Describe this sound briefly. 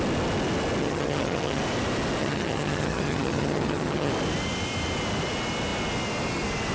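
FPV quadcopter's motors and propellers, picked up close by the camera mounted on the drone.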